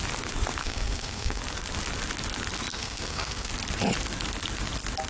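Soft, continuous crackling and ticking of sleet and icy snow, with one louder dull thump about three and a half seconds in.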